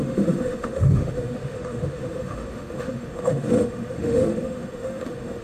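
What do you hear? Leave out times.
Steady rushing noise of a sailboat under way under spinnaker, broken by several sharp knocks and bangs.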